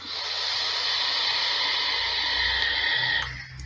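Steady hiss of air drawn through the Griffin RTA's open airflow as a long puff is taken on the RX200 mod. It lasts about three seconds, fades, and a small click follows near the end.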